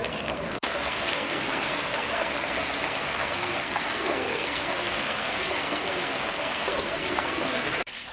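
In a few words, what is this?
water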